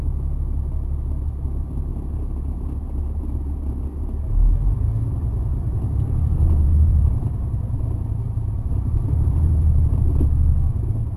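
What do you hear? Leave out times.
Caterpillar C9 diesel engine of an articulated city bus, heard from inside the cabin, running with a steady low drone.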